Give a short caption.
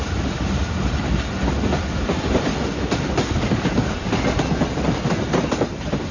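Passenger train running on the rails, its wheels clattering steadily over rail joints, heard from aboard the moving train.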